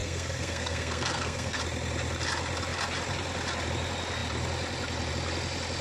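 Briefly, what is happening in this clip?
Farm tractor's diesel engine running steadily while the tractor backs up a loaded trailer and raises its hydraulic tipper.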